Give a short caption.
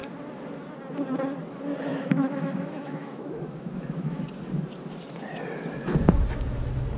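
Honeybees buzzing around an opened hive, the buzz swelling and fading as bees fly close past, with a few sharp knocks from the hive being worked.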